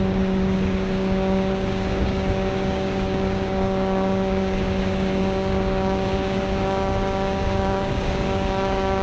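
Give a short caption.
RC model plane's motor and propeller running at a steady pitch, heard on board over rushing air noise.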